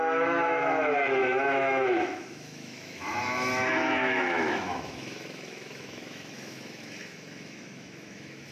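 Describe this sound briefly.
Cattle mooing.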